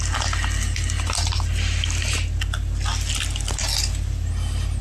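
A small piece of polythene sheet being cut and handled: irregular crisp crackles and snips, over a steady low hum.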